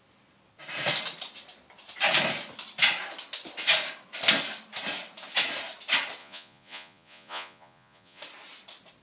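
Small terrier rummaging at a mesh wastebasket on a wooden floor: a quick, irregular run of scuffs, scrapes and knocks, starting about half a second in and thinning out near the end.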